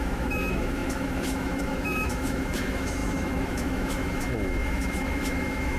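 Steady machine hum with a faint high whine and light scattered ticks, from body-shop spot-welding equipment as its handheld gun's copper electrode is held against a car's quarter panel.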